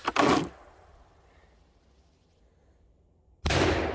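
A homemade catapult snaps as it flings a lit quad-boom firecracker, then about three and a half seconds in the firecracker goes off with a single loud bang that rings out and fades over about a second.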